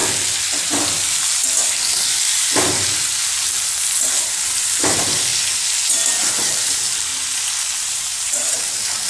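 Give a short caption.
Tomato wedges, fried potatoes and green chillies sizzling in hot oil in a metal kadai as they are sautéed, with a steady frying hiss.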